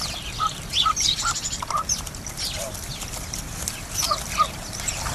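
Birds calling at a feeder: scattered high sparrow chirps, with short lower notes in a run of four in the first half and two more later.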